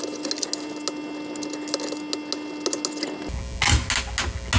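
Small clicks and scrapes of a chip's pins being pushed into its socket on a Commodore 64 circuit board, with a cluster of louder sharp clicks near the end as it is pressed home. The chip is a SID chip with a bent pin that has just been straightened.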